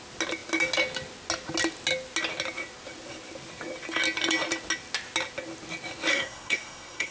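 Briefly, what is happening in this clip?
Steel rocker arm and rocker shaft clinking and clicking against the cylinder head of a Porsche air-cooled engine as they are fitted by hand. The sound is irregular metallic clicks with a short ring, coming in busy clusters.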